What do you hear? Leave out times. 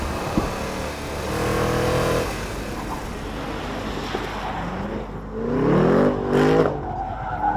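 Holden Commodore SS-V Redline's 6.2-litre V8 revving up and backing off over and over as the car is thrown through a slalom.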